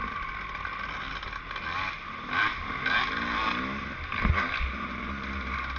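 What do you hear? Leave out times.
Dirt bike engines revving up and down over and over on a tight trail: a 1997 Suzuki RM250 two-stroke ridden just ahead and the following bike.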